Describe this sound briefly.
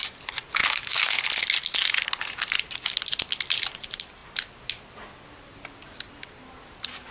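Oil-based modelling clay being pulled apart by hand and set down on a steel scale pan, a crackly tearing with quick clicks.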